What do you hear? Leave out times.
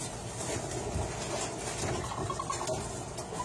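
Ring-necked dove cooing.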